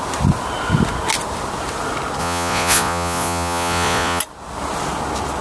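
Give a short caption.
A few light clicks and taps, with two short dull knocks early on, as the bare pistons and connecting rods inside a stripped-down Copeland compressor are handled, over a faint steady hiss.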